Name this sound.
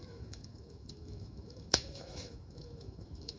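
campfire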